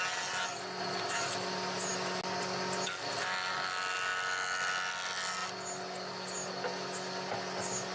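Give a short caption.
Jointer running with its cutterhead shaving a charred wooden beam in several passes: a steady machine hum, with the cutting noise swelling each time the wood is pushed over the blades and easing between passes.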